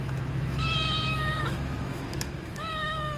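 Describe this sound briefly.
Cats meowing to be fed.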